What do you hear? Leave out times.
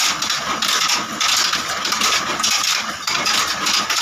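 Old black diesel engine running steadily, driving a line shaft of spinning iron pulleys and flat belts for a flour mill.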